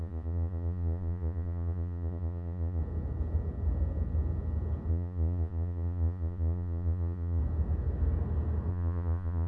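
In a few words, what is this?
breathing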